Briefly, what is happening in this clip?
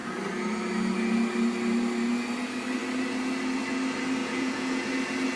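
Electric stand mixer running with its wire whisk beating egg yolks, sugar and oil into a cream.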